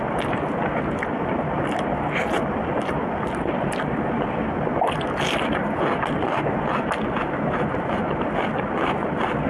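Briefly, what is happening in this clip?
Fingers mixing rice and egg curry on a steel plate.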